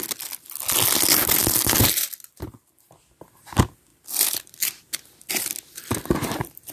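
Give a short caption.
Plastic shrink-wrap being torn and peeled off a Blu-ray case.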